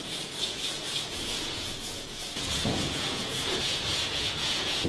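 Hand sanding a wooden panel with a sanding sponge: quick back-and-forth rubbing strokes making a steady, scratchy hiss.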